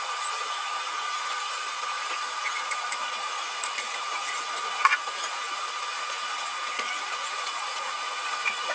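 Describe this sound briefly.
A faint steady high-pitched whine, with a few light, sharp clicks scattered through as metal tweezers place small gold star pieces on resin-filled keychain molds.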